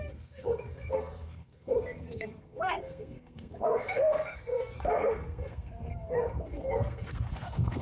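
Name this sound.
dog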